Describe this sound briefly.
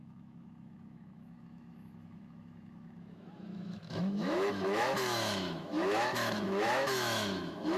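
Lamborghini Diablo GT's 6.0-litre V12 engine, first running steadily at low revs.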